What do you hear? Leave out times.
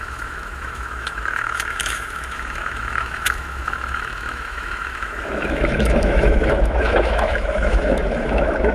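Underwater noise picked up by a camera on a bottom trawl net under tow: a steady low rumble with a constant higher hum and a few sharp clicks.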